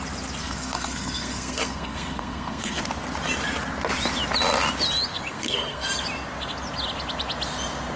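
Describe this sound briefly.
Birds chirping and trilling over the steady low rumble of Norfolk Southern diesel freight locomotives (a D9-40CW and an ES-40DC) drawing near.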